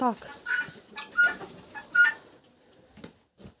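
Hens calling loudly, "shouting": a falling squawk at the start, then three short sharp calls less than a second apart, dying away after about two and a half seconds. Calls like these, which start in January, months before the hens begin to lay in April.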